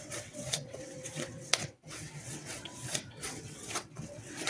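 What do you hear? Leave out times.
Hands kneading a soft dough against a granite countertop: faint, irregular squishing and pressing with small clicks and taps as the dough is folded and pushed.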